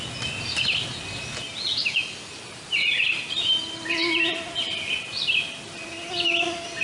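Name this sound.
animal chorus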